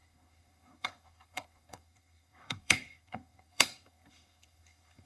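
Plastic LEGO Duplo bricks clicking and knocking together as window-frame pieces are handled and pressed onto the toy ship: a scattered run of sharp clicks, with two louder snaps about three and four seconds in.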